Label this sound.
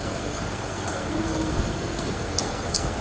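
cutlery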